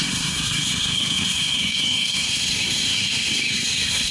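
A small engine running steadily, with a steady high insect drone over it.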